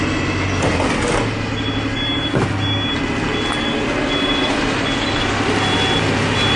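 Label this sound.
garbage truck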